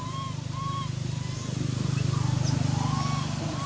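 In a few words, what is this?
vehicle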